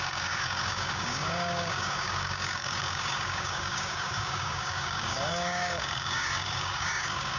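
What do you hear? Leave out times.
Fiat 640 tractors' diesel engines running steadily under load while pulling cultivators through dry soil.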